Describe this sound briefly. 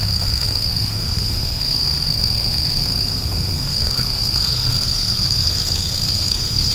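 Steady high-pitched insect chorus of crickets, with a low rumble underneath.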